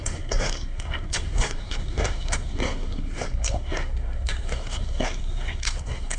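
A mouthful of pani puri being chewed, the crisp puri shell crunching in many irregular sharp crunches.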